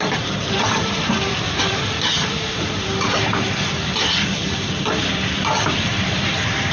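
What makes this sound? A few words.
stir-frying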